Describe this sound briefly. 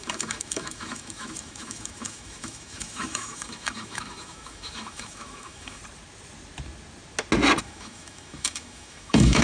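Plastic handling clicks and knocks from a TV's IR receiver/control-button module and its housing being handled against the set's metal back panel.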